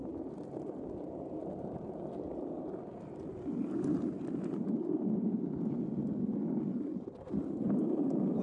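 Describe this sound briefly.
Skateboard wheels rolling fast on asphalt as the board is ridden lying down (a 'coffin') down a steep hill: a loud, continuous rumble with wind on the microphone.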